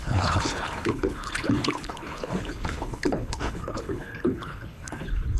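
Scattered light clicks and knocks with faint splashing of water, from fishing tackle being handled by the water.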